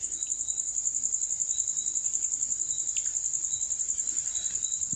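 Crickets chirping: a steady high-pitched trill with a fast, even pulse.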